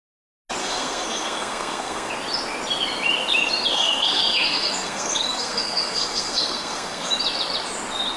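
Birds singing in woodland: a run of rapid trilled phrases and high chirps over a steady background hiss, starting about half a second in and thinning out near the end.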